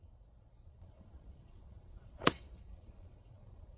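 Golf iron striking a ball off grass: one sharp, crisp click about two and a half seconds in, over a steady low rumble.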